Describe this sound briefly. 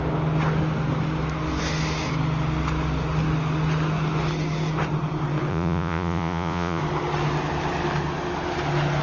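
Steady rushing of a shallow mountain stream over rocks.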